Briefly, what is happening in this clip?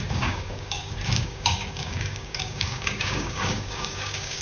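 Pancake frying gently in a non-stick pan with a faint sizzle, while a spatula scrapes and taps against the pan several times, working under the pancake.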